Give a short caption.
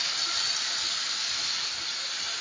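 Lego 9V electric trains running on their metal-railed track: a steady high whirr of the small train motors and plastic wheels.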